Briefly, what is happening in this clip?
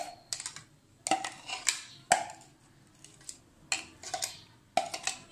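A metal spoon knocking and scraping against a clear plastic chopper bowl and a ceramic bowl while chopped vegetables are scooped out: an irregular run of sharp clinks.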